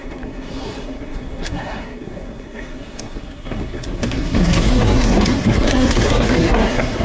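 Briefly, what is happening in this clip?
Mountain bike riding down a rough dirt trail.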